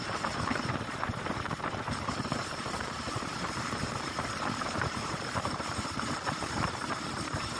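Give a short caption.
Motorcycle engine running at a steady cruising pace while riding, picked up by a camera mounted on the bike, under a steady rush of wind and road noise.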